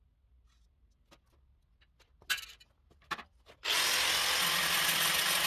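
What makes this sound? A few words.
angle grinder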